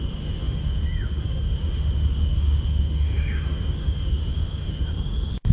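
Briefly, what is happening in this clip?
Garden ambience of a steady high insect drone at two pitches, with a few short falling bird chirps over a constant low rumble.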